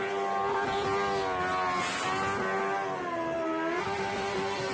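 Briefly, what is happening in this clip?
Sport motorcycle engine held at high revs during a burnout, its rear tyre spinning on the asphalt.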